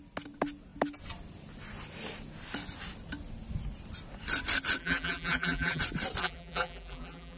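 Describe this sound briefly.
A bamboo tube being cut by hand, in bursts of quick rasping strokes.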